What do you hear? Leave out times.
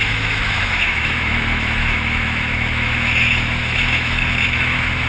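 BMW R1200GS flat-twin engine running as the motorcycle rides along, with wind noise over the microphone.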